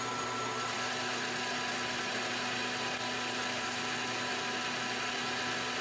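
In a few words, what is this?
metal lathe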